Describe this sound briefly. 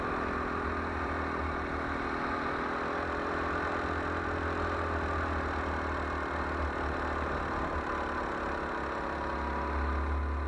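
Go-kart engine heard close up from the moving kart, running continuously around a track. Its pitch dips and climbs again several times as the kart slows for corners and accelerates out, over a steady deep rumble.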